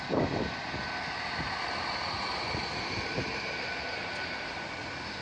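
GWR Intercity Express Train rolling slowly through the platform: a steady running hum with a faint high whine, and a brief low thump about half a second in.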